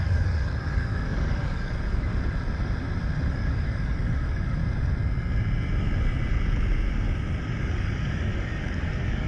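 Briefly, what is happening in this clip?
Zipline trolley running at speed along the steel cable: a steady high whine from the pulley wheels over heavy wind rushing past the microphone.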